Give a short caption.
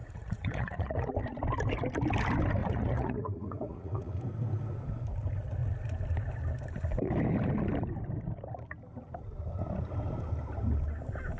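Scuba diver breathing through a regulator underwater.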